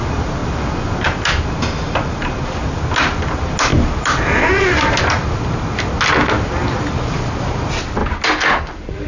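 An apartment front door being unlocked and opened: a string of sharp clicks and a short rattle from the lock and lever handle, with a last pair of clicks near the end. A steady low background hum drops away about eight seconds in.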